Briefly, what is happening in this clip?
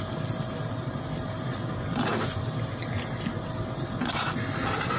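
A red onion being peeled and cut by hand on a wooden board.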